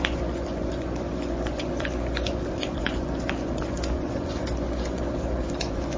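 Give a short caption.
A husky-type puppy licking and chewing at a banana: faint, irregular small clicks, over a steady low hum.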